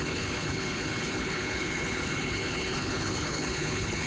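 Ortur Laser Master 3 diode laser engraver running while it frames a job at low laser power: a steady whirring hiss with a few faint, even tones.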